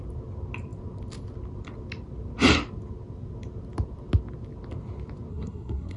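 Newborn kitten suckling at a nursing bottle's nipple: faint wet clicks and smacks. About two and a half seconds in there is one short, loud noisy burst, and two soft thumps follow a second or so later.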